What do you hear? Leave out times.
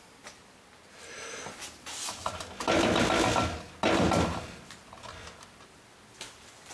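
A plastic soda bottle gripped and handled by hand inside a microwave oven.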